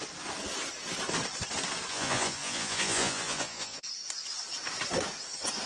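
Squash vine leaves rustling and stems snapping as shoots are picked by hand, in short irregular crackles. From about three and a half seconds in, insects trill steadily in the background.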